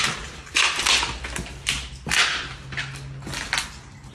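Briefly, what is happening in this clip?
Footsteps crunching and scuffing over rubble and broken ceiling tiles on a hard floor.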